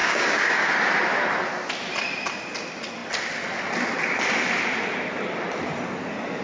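Table tennis rally: a series of sharp, irregularly spaced clicks as the ball is struck by bats and bounces on the table, over steady background noise.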